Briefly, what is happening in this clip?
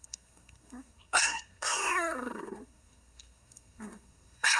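Samoyed puppy roo-ing: a string of short yips and downward-sliding howl-like calls.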